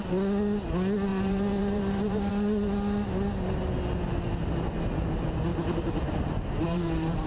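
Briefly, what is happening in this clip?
Motocross bike engine being ridden hard: choppy throttle blips early on.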